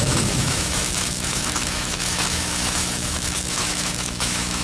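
Steady crackling hiss like static, with a faint low hum underneath and scattered light crackles.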